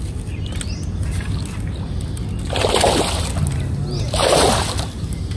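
Two short water splashes, about two and a half and four seconds in, as a hooked Nile tilapia is netted at the pond surface. Faint bird chirps sound over a low steady background rumble.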